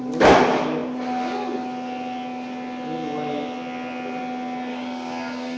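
A steady electrical hum throughout, broken about half a second in by one brief, loud clatter, the kind of noise made by handling or knocking something close to the microphone.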